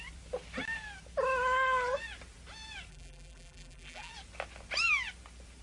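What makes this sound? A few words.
cat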